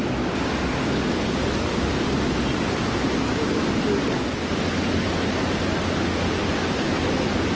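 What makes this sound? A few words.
ambient noise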